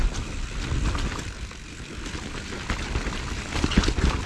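Mountain bike riding down a rough trail: wind buffeting the microphone with a low rumble, and scattered knocks and rattles from the bike over the ground.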